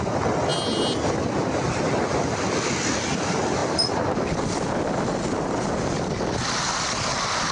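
Wind rushing over the microphone on a moving motorcycle, with road and vehicle noise underneath. A short high-pitched chirp comes about half a second in.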